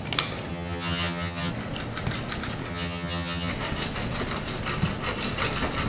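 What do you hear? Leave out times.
Spline roller tool pressing spline and pet-resistant screen into the groove of a metal screen-door frame: an uneven rubbing, rasping noise in strokes, with scattered clicks and knocks.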